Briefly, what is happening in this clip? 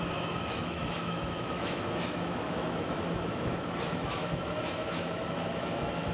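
TEMU2000 Puyuma tilting electric train rolling slowly past: a motor whine shifting in pitch, with many sharp clicks from the wheels on the track.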